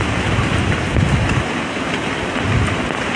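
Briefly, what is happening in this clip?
Steady rain with scattered sharp drip ticks.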